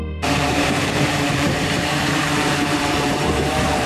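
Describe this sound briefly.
Mugin EV350 electric VTOL drone's lift motors and propellers running at power as it hovers low, a loud rushing prop wash with a steady whine.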